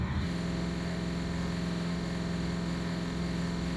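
Steady electrical buzz: a low hum with many evenly spaced overtones, starting about half a second in and holding at one level.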